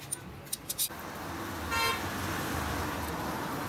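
A motor vehicle passing close by, its rumble rising about a second in, with a short horn toot about two seconds in.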